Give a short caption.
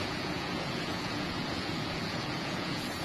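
Open-type reciprocating refrigeration compressor of an air blast freezer and its large electric drive motor running steadily, a constant mechanical hum under an even hiss.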